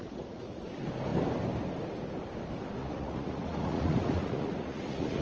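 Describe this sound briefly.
Ocean waves washing in.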